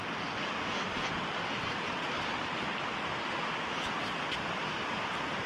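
Steady rushing of a mountain stream flowing over rocks, with two light clicks of stones knocking underfoot a little past three and a half seconds in.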